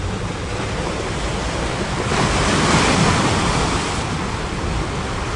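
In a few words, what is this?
wind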